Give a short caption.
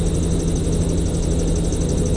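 Gyrocopter in flight, its engine and propeller running at a constant steady pitch: a strong low hum with a thin high whine above it and a rush of air noise.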